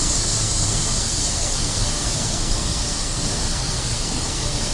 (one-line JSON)
{"title": "City Greenway", "date": "2010-07-18 11:40:00", "description": "11:40am local time on a pedestrian and bicycle greenway inside the city limits, wld, world listening day", "latitude": "35.84", "longitude": "-78.69", "altitude": "69", "timezone": "America/New_York"}